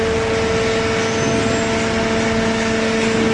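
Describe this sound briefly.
Hydraulic waste paper baler's motor and pump running steadily: an even machine drone with a constant two-pitch whine over a broad hiss.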